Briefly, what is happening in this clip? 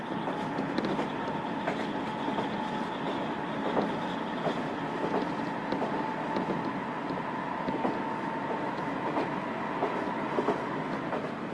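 Onboard running sound of a KiHa 47 diesel railcar with its original DMF15HSA engine: wheels clicking over rail joints.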